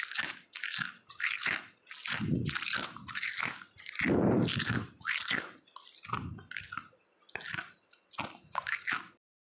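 A person biting and chewing ice close to the microphone: a run of separate crunches, the loudest and heaviest about four seconds in, stopping shortly before the end.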